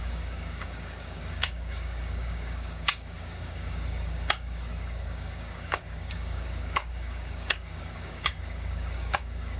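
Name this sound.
rumble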